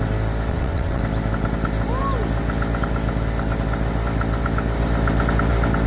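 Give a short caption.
Birds chirping outdoors.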